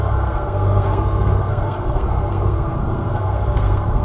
Brooklyn, NY, USA - NYC Ferry, Rockaway Beach to Manhattan
Drone sound of NYC Ferry's engine.
Zoom h6 + contact mic
NYC, New York, USA, 12 July